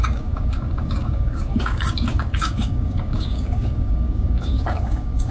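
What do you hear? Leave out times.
A Jindo dog chewing a dried elephant-fish treat: slow, irregular crunches and clicks of the jaws over a steady low hum.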